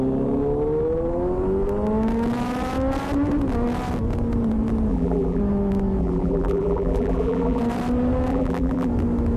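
Kawasaki Z900's inline-four engine and exhaust pulling hard under acceleration. The revs climb in second gear, dip at the shift to third about three and a half seconds in, then hold fairly steady at speed.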